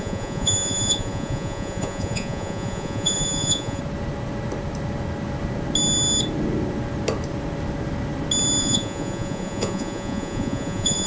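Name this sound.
spot welder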